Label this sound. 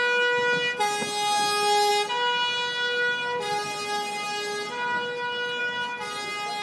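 fire engine siren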